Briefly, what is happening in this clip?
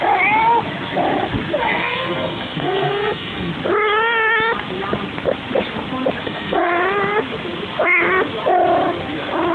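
Kittens mewing repeatedly, about ten short high calls with a wavering pitch.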